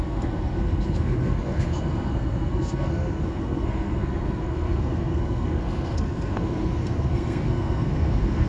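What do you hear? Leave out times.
Cabin noise of a Boeing 737-800 taxiing: a steady low rumble from the airframe and the idling CFM56 jet engines, with faint steady whining tones above it and a few small clicks.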